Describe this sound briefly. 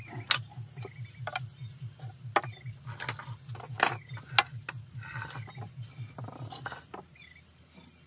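Wooden shim blocks and a clamp being handled and set against a soaked, warped timber to bend it straight.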